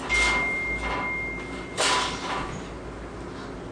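Soft scuffs and a sharper knock about two seconds in, from handling a dog on a steel exam table during a stethoscope check, with a faint steady high tone over the first couple of seconds.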